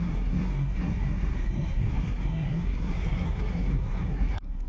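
Engine of a goods delivery vehicle running steadily on the move, a deep hum with a whine above it. About four and a half seconds in a sharp click cuts it off, and a lower, evenly pulsing drone takes over.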